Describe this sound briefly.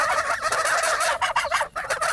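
A flock of young grey domestic geese calling together, a dense chatter of overlapping rapid honks and trills.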